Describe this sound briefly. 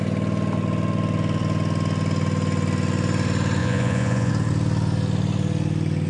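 Riding lawn mower's engine running steadily under way.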